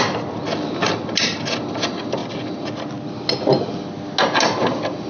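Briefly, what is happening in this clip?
Irregular metal clicks and knocks from hand-fitting an abrasive cut-off disc onto the arbor of a Makita miter saw: the flange and arbor bolt are turned and seated, and the blade guard is handled. The saw's motor is not running.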